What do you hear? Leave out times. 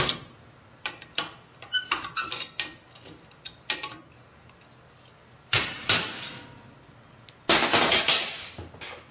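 Hand hammer striking a steel punch to drive a seized bushing and shaft out of a 1962 Corvair front control arm clamped in a vise.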